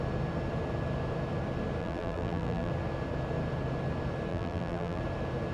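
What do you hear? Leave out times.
Cessna Caravan's Pratt & Whitney PT6A turboprop engine and propeller running steadily, heard inside the cockpit: a constant drone with a steady high whine over it.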